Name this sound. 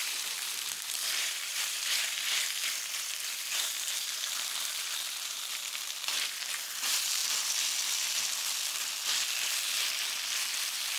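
frying food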